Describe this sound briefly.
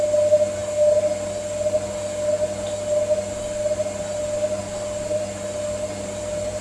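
Hotpoint Ariston Aqualtis front-loading washing machine on its wool cycle, its drum turning with a steady hum and a steady whine from the motor.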